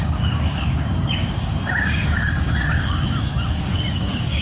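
Black swan cygnets peeping: many short, high, arching calls, one after another, from several young birds at once.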